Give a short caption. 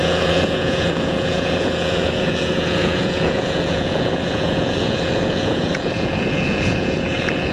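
Challenger MT765B rubber-tracked tractor's diesel engine running steadily under load while pulling a seven-furrow plough through the soil.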